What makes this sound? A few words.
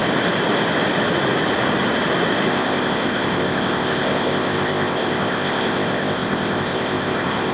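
river rapids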